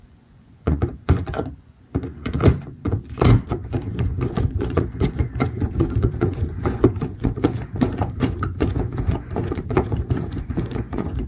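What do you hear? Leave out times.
Screwdriver driving in the screw of a projector's lamp cover: a few separate knocks as the cover is handled.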